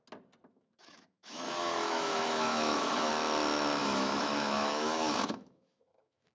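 A couple of short clicks, then a cordless impact wrench running for about four seconds, tightening a shock absorber's mounting bolt.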